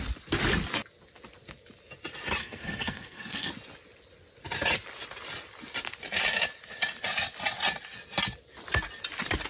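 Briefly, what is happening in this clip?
Metal hoe blade chopping into hard red clay.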